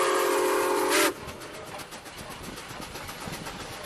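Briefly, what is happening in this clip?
A steam locomotive's chime whistle blows a long blast, a short toot.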